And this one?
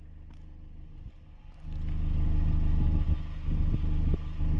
Sound effects > Other mechanisms, engines, machines
clip auto (11)
Auto, Avensis, Toyota